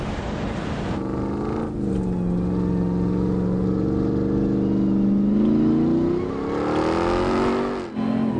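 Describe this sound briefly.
Ram 1500 TRX's supercharged V8 running hard off-road, mixed with tyre and dirt noise.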